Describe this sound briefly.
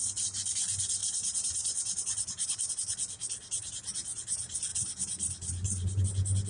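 Hand-held sharpening stone stroked back and forth across an axe's edge, each stroke a gritty hiss.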